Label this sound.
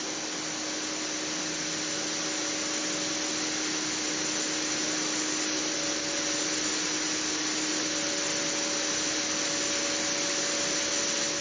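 diesel engine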